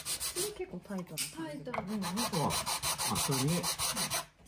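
A small wooden card-case part rubbed back and forth by hand on a sheet of sandpaper laid flat on the bench. The rasping strokes are quick and even, several a second, and stop near the end.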